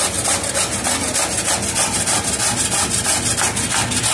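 Raw papaya being grated on a stainless-steel box grater: a steady run of quick rasping strokes, about four or five a second.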